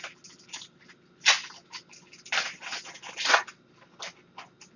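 Plastic wrapper of a hockey card pack being torn open and crinkled as the cards are pulled out: a run of crackling rustles, loudest about one and a half seconds in and again around three seconds in.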